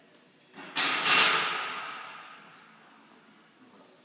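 A sudden loud metallic crash about a second in, with a ringing tone that fades away over about two seconds.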